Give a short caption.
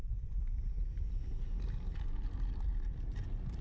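Plarail DD51 toy diesel locomotive running on plastic track with its freight wagons.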